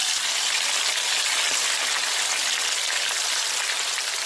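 Batter-coated chicken pieces deep-frying in hot oil in a steel kadai, sizzling steadily with a fine, constant crackle.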